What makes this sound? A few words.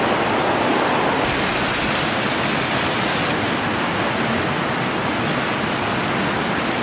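river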